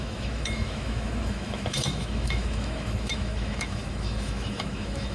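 Metal parts of the blade and bearing assembly clinking and clicking as they are handled, with about half a dozen sharp separate clicks, the loudest a quick double click a little past the middle. A steady low hum runs underneath.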